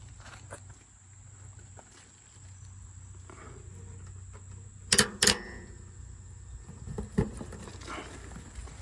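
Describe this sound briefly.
Handling noises from work on an air-conditioner condenser's wiring and meter leads: scattered clicks and rattles.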